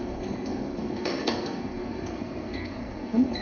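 A few light taps and clicks of tableware against a plate over steady low room noise, with two faint short high tones near the end.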